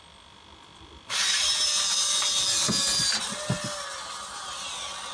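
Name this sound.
servo motor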